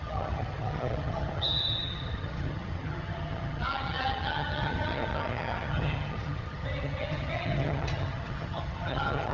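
Five-a-side football game: a short, high referee's whistle about one and a half seconds in, men shouting across the pitch, and a few sharp knocks of the ball being kicked.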